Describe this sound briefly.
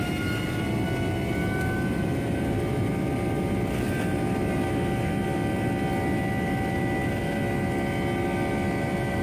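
Rolls-Royce RB211 turbofan of a Boeing 757-200 at takeoff power during the takeoff roll, heard from the cabin.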